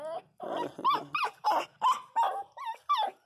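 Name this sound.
dog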